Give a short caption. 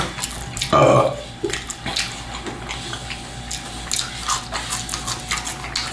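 Close-up wet mouth sounds of eating: slurps and lip smacks from sipping gravy and eating a gravy-dipped french fry.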